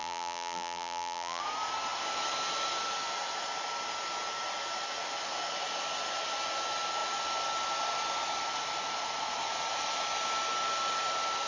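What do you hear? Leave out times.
Hand-held hair dryer blowing steadily.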